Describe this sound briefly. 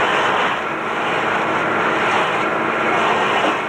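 Fiatagri 180-90 tractor's diesel engine running steadily under load, driving a rear-mounted Rotor stump grinder that chews a stump into wood chips.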